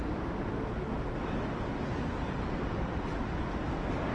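Steady city street traffic noise, a constant low rumble with no distinct single events.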